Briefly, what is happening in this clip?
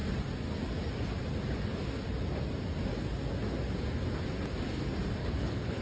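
Mudflow of muddy water and gravel pouring down a torrent channel after heavy rain: a loud, steady, deep rushing rumble.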